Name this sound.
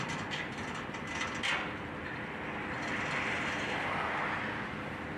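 construction machinery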